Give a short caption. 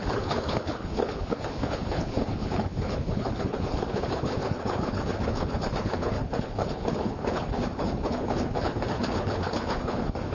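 Summer toboggan sled running down a stainless-steel trough, a loud, continuous rattle and rumble of the sled in the metal channel.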